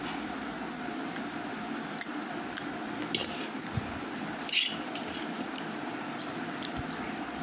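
A child eating instant noodles with a fork from a steel plate: soft wet chewing and squishing, with light clicks and scrapes of the fork on the plate, one louder scrape about five seconds in, over steady room noise.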